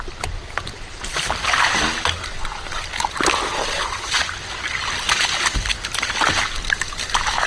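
Water splashing and spitting at a lay-flat irrigation hose's coupling on a sprinkler riser as hands twist the hose to work a kink out, with scattered clicks of handling.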